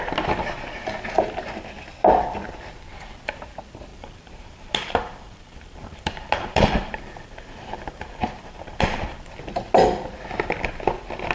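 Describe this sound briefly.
Clear plastic blister packaging crinkling and crackling as a toy figure and its small accessories are worked out of a cardboard box, with scattered sharp clicks and taps.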